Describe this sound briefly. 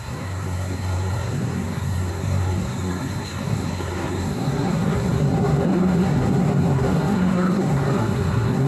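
Power drill boring a quarter-inch hole through a kayak outrigger cross tube and its L-bracket flange.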